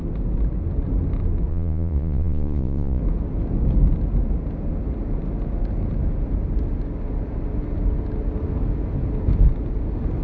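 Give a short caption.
Steady low rumble of road and engine noise inside a moving car.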